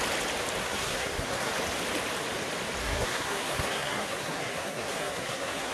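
Fast river water rushing steadily over rapids, with a couple of brief low thumps about three and three and a half seconds in.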